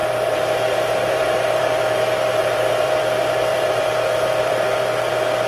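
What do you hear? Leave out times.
A small electric motor or blower running steadily: a constant whine over an even hiss, unchanging throughout.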